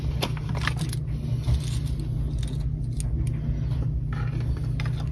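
Light clicks and small rattles from tools and parts being handled on a workbench, over a steady low hum.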